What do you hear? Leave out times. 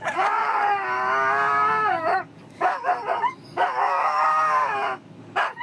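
Siberian huskies howling in long, wavering calls, one after another with several voices overlapping at times, inside a car cabin over a low road hum.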